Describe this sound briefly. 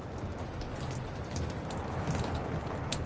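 Recorded raindrops dripping on a porch, many copies layered and panned around the listener.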